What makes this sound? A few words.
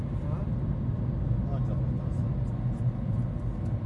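vehicle interior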